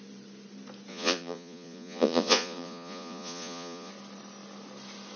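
Mechanical clicks of a Philips portable cassette recorder. A sharp click comes about a second in as the cassette door is shut, and a louder cluster of clicks about a second later as the keys are pressed. A faint steady hum of the tape running follows, over a low hum that is there throughout.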